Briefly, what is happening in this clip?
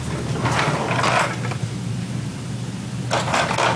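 Small hand tools and phone parts being handled on a work desk: a couple of sharp clicks, a short scraping rustle.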